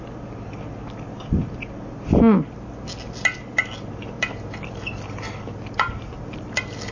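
Knife and fork clicking and scraping against a glass baking dish while cutting baked lamb shank: a dull thump early on, then a run of short sharp clinks. A short falling vocal sound, the loudest thing, comes about two seconds in.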